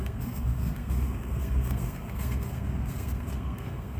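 Hamster chewing a piece of green food: faint, quick crunchy clicks, several a second, over a steady low rumble.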